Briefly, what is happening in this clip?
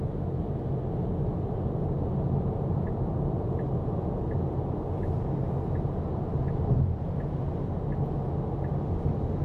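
Steady road and tyre rumble of a 2023 Tesla Model Y driving on the highway in the rain.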